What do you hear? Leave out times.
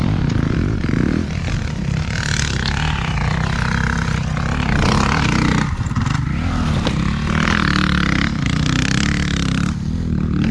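Dirt bike engine running, mostly at a low idle.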